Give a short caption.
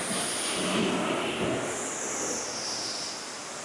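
Self-serve car wash pressure wand spraying water onto a car.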